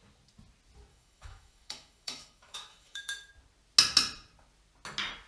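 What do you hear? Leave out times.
Kitchen utensils and dishes clinking and knocking: an irregular run of clinks and clatters, some ringing briefly.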